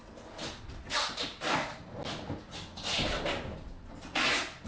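Rubber floor covering being scraped and peeled up off a school bus's metal floor: four short rasping tears.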